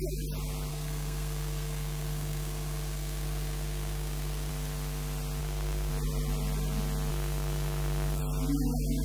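Steady electrical mains hum, with faint wavering sounds at the very start and growing a little louder near the end.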